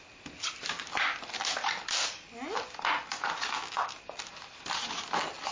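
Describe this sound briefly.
Rigid clear plastic blister pack being pried open and handled: irregular crackling clicks and snaps.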